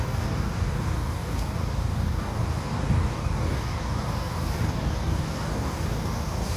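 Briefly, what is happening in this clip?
Wind buffeting a phone's microphone, a steady low rumble.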